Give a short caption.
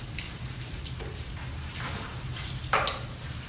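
A small dog on a leash sniffing along a row of cardboard boxes: scattered short sniffs and soft jingles of its harness and leash hardware over a steady low room hum.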